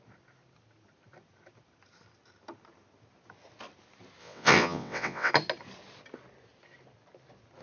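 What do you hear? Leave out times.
Bench-mounted chainsaw chain breaker punching a rivet out of a saw chain.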